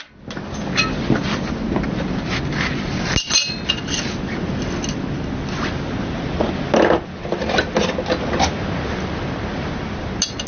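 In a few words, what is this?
metal parts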